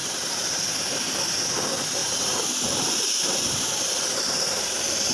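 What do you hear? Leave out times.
CNC vertical machining center milling a pocket in a metal block with an end mill: a steady high hiss from the spindle and cut.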